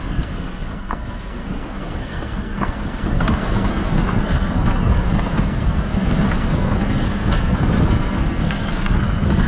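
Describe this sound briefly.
Wind buffeting the microphone over a steady low rumble, with scattered light clicks and ticks.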